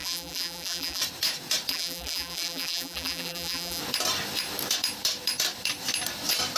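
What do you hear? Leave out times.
Hand hammer forging a red-hot steel knife blade on a steel anvil block.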